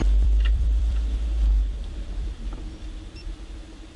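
Low rumble of a car heard from inside the cabin, heavy for about a second and a half after a sudden start, then settling to a quieter rumble.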